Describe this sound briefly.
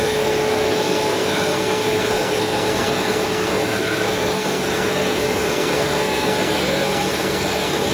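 Heavy equipment engine running steadily at an even speed, a constant tone with no revving.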